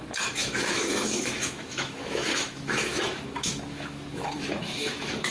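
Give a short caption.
Close mouth sounds of eating juicy watermelon: biting into the slices and chewing, with irregular wet crunches and smacks.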